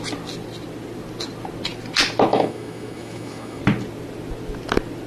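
Several faint, scattered clicks and taps as a power bank, USB cable and small lithium-polymer battery are handled on a silicone work mat. The loudest click comes about one and a half seconds in.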